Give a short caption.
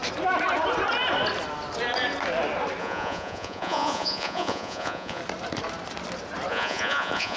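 Footballers shouting and calling to each other during play on an outdoor pitch, with now and then the sharp thud of the ball being kicked.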